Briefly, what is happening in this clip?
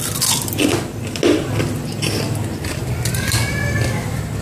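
Crisp fried prawn crackers crunching as they are bitten and chewed.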